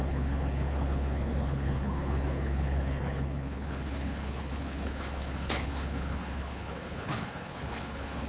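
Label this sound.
vehicle engine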